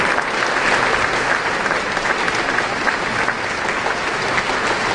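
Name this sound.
applause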